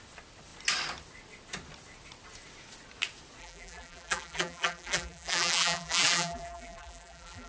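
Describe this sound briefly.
Ryobi cordless impact driver run in short bursts to snug up a brake bolt.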